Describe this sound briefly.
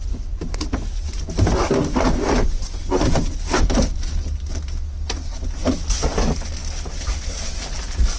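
Irregular clicks, taps and knocks of a Freightliner Cascadia's plastic interior trim panels being handled and pushed into place in the cab, in two busy runs.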